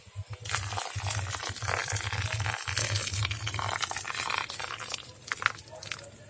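Boiling water poured from a kettle onto compost nursery mix in a plastic tray, splashing steadily and stopping about three and a half seconds in, followed by faint fizzing and small ticks. It is hot-water sterilization of seedling potting mix.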